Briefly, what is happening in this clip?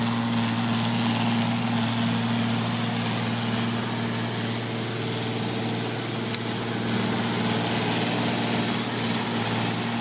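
Neato XV-11 robotic vacuum cleaner running across a hardwood floor: a steady motor and fan hum with an even hiss over it.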